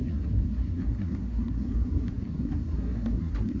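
Steady low rumble of room background noise, with a few faint light ticks.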